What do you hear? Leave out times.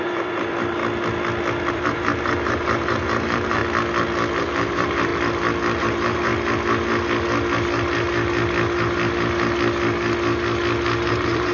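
Milling machine running with a disc form gear cutter cutting a tooth space into a Duralumin spur gear blank.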